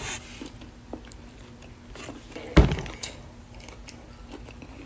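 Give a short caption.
A person chewing a mouthful of steamed dumpling, with soft wet mouth clicks.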